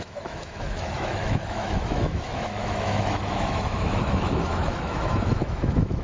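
Rumbling, rushing noise of jogging with two leashed dogs, the camera's microphone jostled and buffeted by wind, swelling louder in the middle.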